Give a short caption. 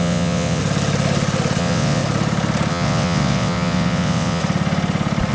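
Go-kart's small pull-start engine running steadily as the kart drives along, an even, rapid chugging at a constant speed.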